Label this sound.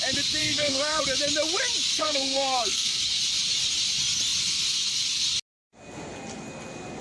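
woman's voice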